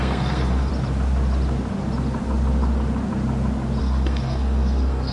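Steady low rumble with a few birds chirping near the end.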